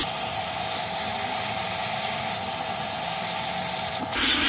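Heat gun blowing hot air at 300 °C onto heat-shrink tubing: a steady airflow hiss with a thin steady whine that stops shortly before the end.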